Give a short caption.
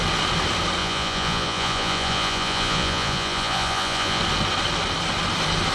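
Honda NC750 motorcycle on the move: its parallel-twin engine running under road and wind noise.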